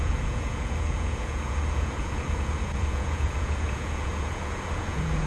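LGB IVK 145 model steam locomotive standing still with no chuffing: a steady low hiss and rumble, with a faint low hum joining near the end.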